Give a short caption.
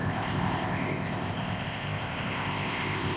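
Diesel engine of a Komatsu D355C crawler pipelayer working hard, its pitch rising and falling with engine speed.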